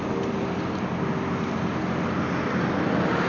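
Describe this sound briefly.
A steady engine rumble that slowly grows louder.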